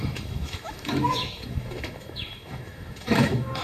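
Birds calling faintly in the background, with one short, loud sound about three seconds in.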